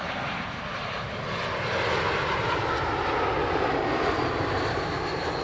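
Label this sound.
jet airliner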